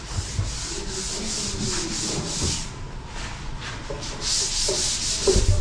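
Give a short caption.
Sanding: a rough, rasping hiss in repeated strokes that swells in waves, with a few light knocks.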